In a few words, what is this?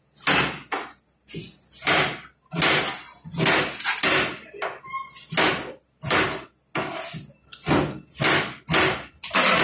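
knocking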